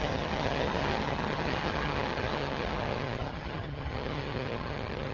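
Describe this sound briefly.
SR King Arthur class 4-6-0 steam locomotive thundering through at speed.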